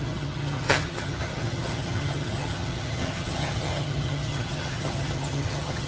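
Small wheeled shopping cart rolling over a store floor, a steady rumble, with a sharp click about half a second in and another near the end.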